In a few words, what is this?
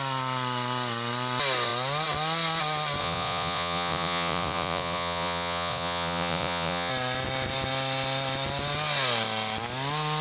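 chainsaw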